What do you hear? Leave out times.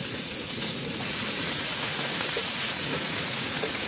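Slices of Spam sizzling in a nonstick frying pan.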